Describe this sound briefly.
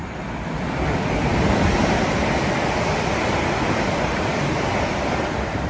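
A purple East Midlands Railway passenger train passing through the station at speed on the far line.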